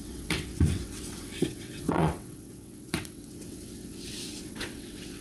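Light knocks and handling noises as a raw flour tortilla is turned by hand in a skillet, the loudest a short scuffing knock about two seconds in, over a faint steady low hum.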